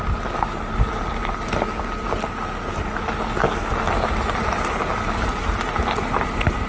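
BMW 525i's straight-six running low as the car creeps over a rough, broken dirt track, with a steady rumble and scattered knocks and clicks from the rough ground. A faint steady high whine runs underneath.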